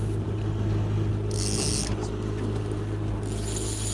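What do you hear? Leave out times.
A boat motor running steadily at slow trolling speed, a low even hum.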